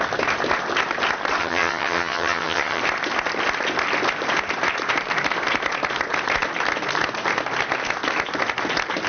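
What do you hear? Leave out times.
Audience applauding.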